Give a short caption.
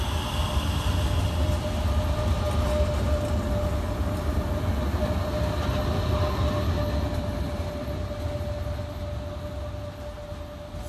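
Renfe class 447 electric commuter train pulling out and rolling past, its wheels rumbling and a steady whine from its electrical equipment.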